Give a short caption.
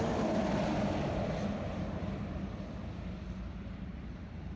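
Highway traffic passing close by: a coach, articulated lorries and cars go by one after another, each swelling and fading.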